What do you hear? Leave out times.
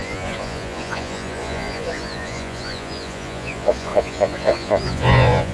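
Domestic geese calling from the water.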